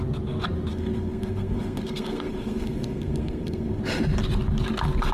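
Small, irregular clicks and scrapes of a screwdriver working the little screws of a Furby's plastic casing, with a cluster of clicks about four seconds in and one sharp click near the end, over a faint steady hum.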